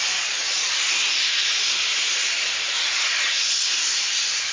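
Steam locomotive venting steam from its open cylinder drain cocks as it moves off slowly: a loud, steady hiss that swells about a second in and again near the end.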